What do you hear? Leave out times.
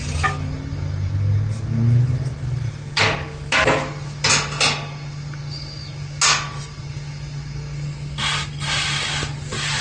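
Kitchen handling sounds of bread-making.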